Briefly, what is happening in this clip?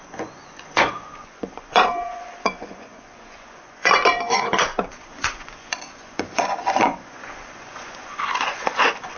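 Crisp sablé nantais butter cookies crunching.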